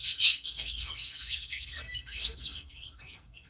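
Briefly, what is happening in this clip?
Young chestnut-bellied seed finches (curiós) in cages chirping and twittering in busy bursts that come and go.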